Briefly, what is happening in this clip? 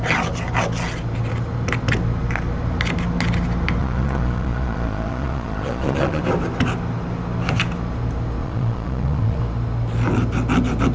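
Irregular small clicks, taps and scratches of tools and parts being handled while a smartphone is worked on at the bench, over a steady low electrical hum.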